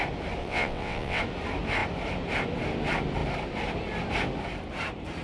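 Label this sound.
handsaw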